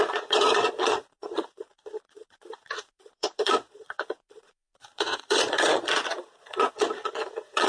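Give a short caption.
Hollow plastic toy vegetables and fruit clicking and knocking as they are handled. Denser rasping stretches come from the Velcro-joined halves being pulled apart and pressed back together.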